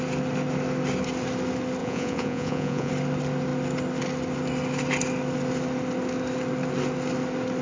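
Steady mechanical hum of nearby running equipment, with faint scratching, rustling and light clicks as gloved hands push steel-wool rodent fill fabric into a gap around pipes; one slightly sharper click about five seconds in.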